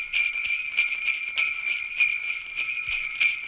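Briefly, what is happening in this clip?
Sleigh bells jingling in a continuous, rapid, even shake with a bright high ring.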